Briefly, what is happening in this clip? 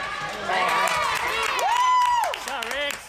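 Basketball dribbling and bouncing on a hardwood gym floor during play, amid players and spectators shouting and calling out.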